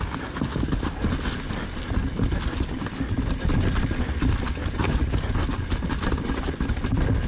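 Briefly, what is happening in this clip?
Mountain bike riding fast down a rocky trail: a constant irregular clatter and rattle of tyres hitting rocks, with the chain and frame shaking.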